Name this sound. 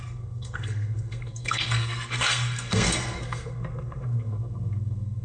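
room noise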